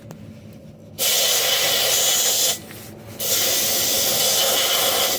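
Compressed air hissing out of a truck tire's valve stem as a dial pressure gauge is pressed onto it, in two loud bursts of about one and a half to two seconds each.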